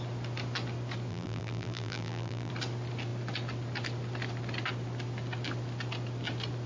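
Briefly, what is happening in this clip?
A small dog crunching ice in its mouth.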